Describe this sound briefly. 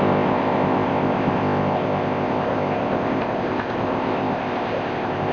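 Rushing whitewater of a steep, rocky mountain river running in heavy rapids: a steady, loud rush.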